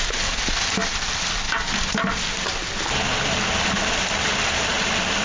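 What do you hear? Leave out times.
Broiler chicken frying in hot oil in a large aluminium pot: a loud, steady sizzle with scattered crackles.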